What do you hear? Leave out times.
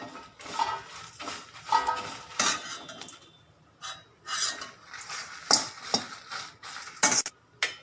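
A perforated stainless steel ladle stirring dry red chillies and curry leaves in a stainless steel kadai, scraping and clinking against the pan in irregular strokes.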